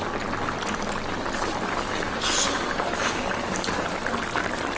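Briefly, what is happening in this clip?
Hot pot broth bubbling at a steady boil, with a few faint clicks.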